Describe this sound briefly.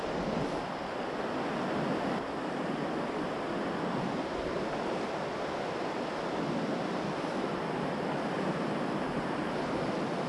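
River water rushing steadily over a stony bed through a shallow riffle.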